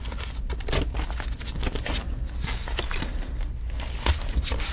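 Plastic binder sleeves rustling and crinkling as photocards are handled and slid into the pockets, a quick run of short rustles.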